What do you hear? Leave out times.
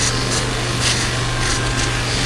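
A steady low hum under a haze of scratchy, rustling noise, with scattered soft clicks.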